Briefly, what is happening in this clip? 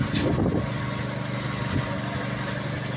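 Engine idling steadily with a constant low hum.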